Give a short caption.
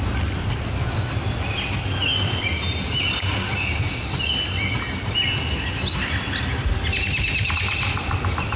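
Birds calling: a string of short chirping notes.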